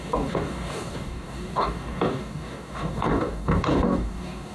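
Fingers tapping and knocking on the wooden rail of a pool table: about eight short, irregular taps, the loudest a little over three seconds in.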